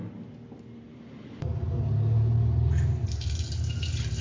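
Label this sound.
water tap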